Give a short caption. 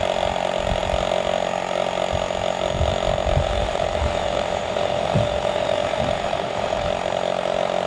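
Rock drill boring into rock, running steadily under load with a constant whine.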